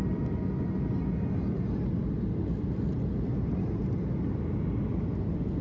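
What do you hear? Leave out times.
Boeing 737-800 cabin noise from a window seat over the wing: the steady roar of the CFM56 turbofan engines and airflow, with a low hum beneath it, while the jet is on approach with flaps extended.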